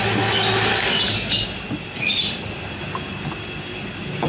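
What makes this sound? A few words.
stirring spoon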